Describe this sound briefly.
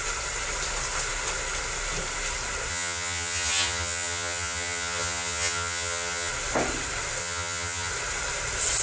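Chicken pieces frying in oil in a lidded frying pan.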